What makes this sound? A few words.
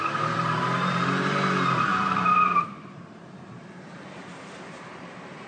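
car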